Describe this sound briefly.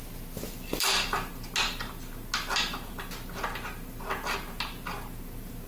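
Pliers clicking and clanking against the steel end bracket of a lathe's leadscrew and feed rod as the feed screws are worked loose: a series of separate sharp metallic clicks and knocks.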